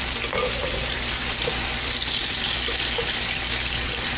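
Frozen pork belly sizzling on an electric grill pan, a steady hiss, with a few light clicks of metal tongs against the meat and pan.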